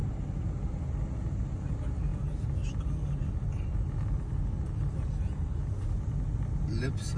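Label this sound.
car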